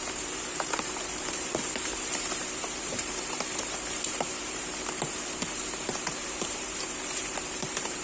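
Scattered raindrops tapping irregularly on a rain poncho and the boat, a few louder taps about four and five seconds in, over a steady high-pitched insect drone.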